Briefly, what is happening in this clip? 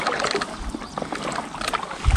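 Water splashing and trickling around an inflatable SUP board on a slow river.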